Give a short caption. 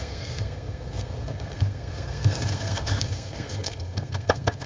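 Small fixed-blade neck knife cutting through a run of test materials on a wooden board: thick saddle leather, rubber gasket, water tubing and denim. It makes irregular short slicing and snipping cuts with sharp clicks as the blade pops through and taps the board.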